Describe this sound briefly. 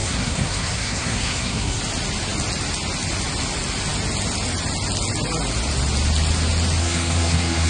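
Heavy rain pouring onto a street and pavement, a steady hiss of downpour.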